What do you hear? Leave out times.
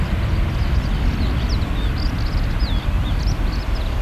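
Boeing 737 twin turbofan jet engines at takeoff thrust during the takeoff roll: a heavy, deep roar that slowly fades as the airliner accelerates away down the runway.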